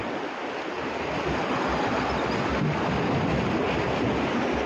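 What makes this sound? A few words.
surf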